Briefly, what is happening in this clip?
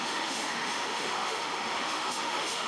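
Freight train of covered wagons rolling past close by: a steady loud rush of wheels on rail with repeated clicks over the rail joints.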